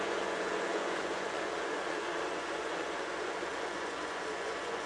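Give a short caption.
Tractor engine running steadily as the tractor drives along the road, heard from on board.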